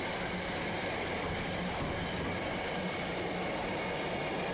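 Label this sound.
train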